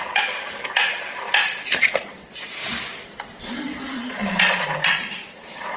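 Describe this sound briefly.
Plastic toy truck pushed across a tiled floor.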